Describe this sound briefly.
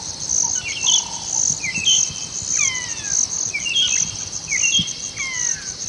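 Bushveld ambience: an insect's steady, high-pitched pulsing chirr.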